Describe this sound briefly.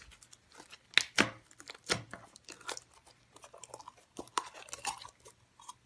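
Slime being kneaded and squeezed by hand, giving an irregular series of sticky clicks and pops.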